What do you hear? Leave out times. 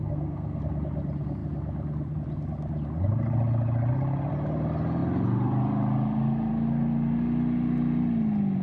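Baja 240 speedboat's V8 engine running slow.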